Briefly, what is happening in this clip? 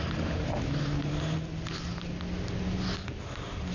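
Felt-tip marker scratching and rubbing as it traces around a paper template held on a wood block, with a few small clicks, over a steady low hum.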